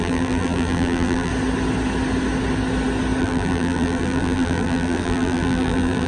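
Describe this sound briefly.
A fire truck's engine runs hard to drive its pump, feeding a water stream from the aerial ladder. It gives a loud, steady drone over a heavy rushing noise.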